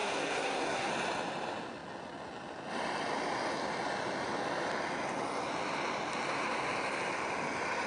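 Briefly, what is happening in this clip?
Handheld butane gas torch flame hissing steadily as it plays on an egg.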